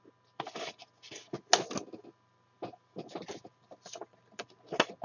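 Marker writing on a paper sticky note: a series of short, irregular scratchy strokes.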